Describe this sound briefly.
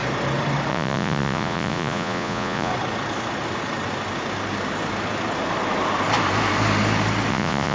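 Classic double-decker buses driving past one after another on a road, each bus's diesel engine growing louder as it approaches and fading as it goes by, over general road traffic.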